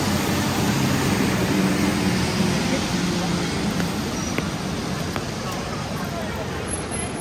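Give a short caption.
Steady wet-street ambience in the rain: an even hiss of rain and tyres on wet road under passing traffic, with passers-by talking now and then.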